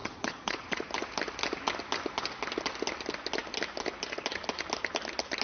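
Audience applauding, with many distinct individual claps, dying away near the end.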